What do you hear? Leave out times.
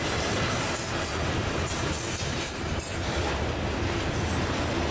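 Double-stack intermodal freight cars rolling past at speed: a steady loud rumble and clatter of steel wheels on rail.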